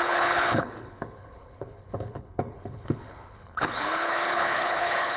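Cordless drill trying to back out a seized screw in an angle grinder's gear housing. The drill motor runs steadily and stops about a second in; after a few light clicks and knocks it winds up again and runs until just before the end.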